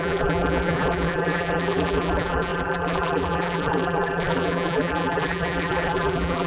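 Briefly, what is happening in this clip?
Yamaha XSR700's parallel-twin engine running at a steady cruise with a constant tone, under heavy wind noise on the microphone.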